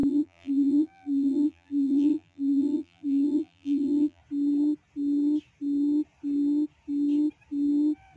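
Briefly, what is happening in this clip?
Quail call played on a loop as a trapping lure.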